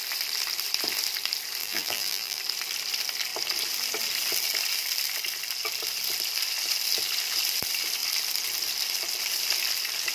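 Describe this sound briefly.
Green chillies frying in hot groundnut oil with mustard seeds and chana dal in a non-stick kadai: a steady sizzling hiss with occasional light clicks of stirring.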